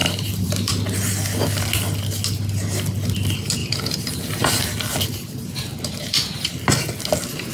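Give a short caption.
Silicone spatula folding flour into thick cake batter in a stainless steel mixing bowl: soft scraping and stirring, broken by scattered sharp clicks and taps against the metal bowl.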